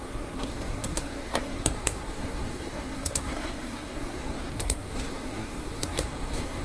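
Computer mouse buttons clicking: about a dozen short, sharp clicks, several in quick pairs, over a faint steady hum.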